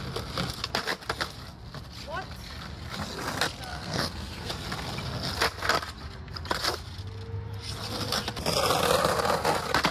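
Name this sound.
skateboard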